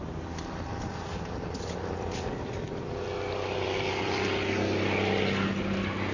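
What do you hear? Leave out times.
A motor passing by.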